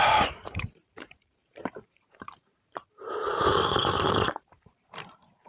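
Close-miked chewing of a chocolate bar with whole hazelnuts and almonds: small wet mouth clicks, with a louder burst shortly after the start and a longer one of about a second past the middle.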